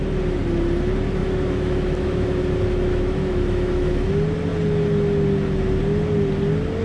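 Backhoe's diesel engine running steadily, heard from inside the cab, with a steady whine over the low rumble that dips and rises slightly in pitch.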